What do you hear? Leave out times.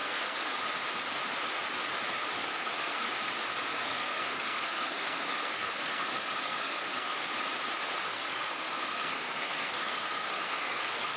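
Heavy rain falling steadily on clay-tiled and corrugated roofs: a dense, even hiss with no let-up.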